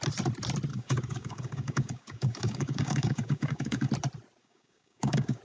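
Computer keyboard typing: a quick, uneven run of keystrokes that stops for under a second near the end, then a few more keystrokes.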